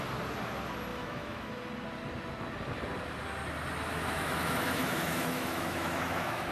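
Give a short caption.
Heavy truck diesel engines pulling past one after another, swelling and fading several times.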